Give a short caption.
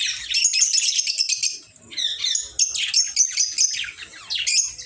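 A group of caged budgerigars chattering and chirping, several birds calling over one another without a break.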